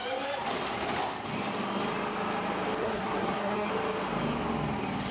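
Honda EU7000iS fuel-injected generator's 389 cc single-cylinder engine started by its electric starter. It catches almost at once and then runs steadily and loud.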